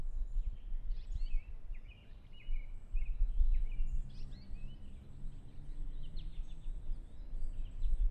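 Several songbirds chirping, a steady stream of short, quick twittering calls, over a continuous low rumble of outdoor background noise. The chirping is the timer's end-of-countdown alarm.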